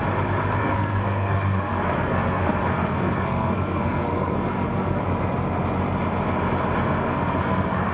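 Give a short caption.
Wheat thresher running steadily at working speed, driven by shaft from an old Fiat 480 tractor, the tractor engine and the thresher drum making a continuous loud hum as wheat is fed through.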